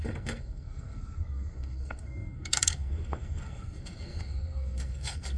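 Scattered metallic clicks and clinks of a screwdriver against the washing machine's drain filter housing and lower front frame, the sharpest about halfway through, over a low steady rumble.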